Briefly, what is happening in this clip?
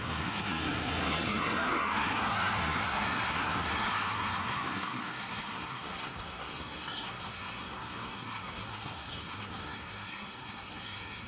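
Insects, crickets by their sound, chirping steadily in a high, pulsing trill.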